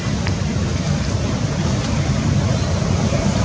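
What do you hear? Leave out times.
Steady low outdoor rumble with a faint hiss above it.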